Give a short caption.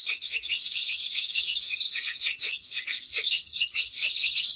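Dense, continuous twittering and chirping of small songbirds from a bird-lure call, played to draw birds to lime sticks. It starts abruptly.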